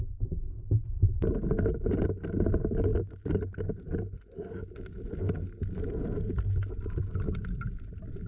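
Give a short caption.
Water sloshing and rumbling around a spearfisher's underwater camera as the diver moves through the water.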